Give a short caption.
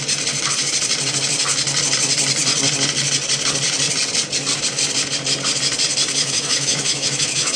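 Small gear-driven servo motors turning the wheels of a self-balancing robot, whirring in quick irregular back-and-forth jerks as they keep correcting its balance.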